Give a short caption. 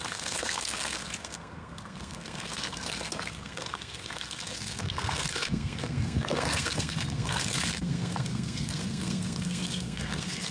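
Wet sand-cement lumps squeezed and crumbled by hand into a basin of water: crumbs crackling apart, water sloshing and trickling as the pieces break and drop in.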